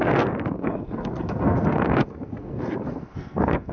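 Wind buffeting the camera microphone in gusts, with handling rustle; it drops off sharply a little over two seconds in.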